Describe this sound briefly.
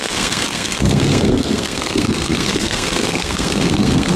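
Rain pattering steadily on a Hennessy Hammock's rain fly during a thunderstorm.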